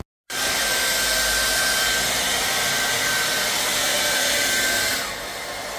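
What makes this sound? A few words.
hair dryer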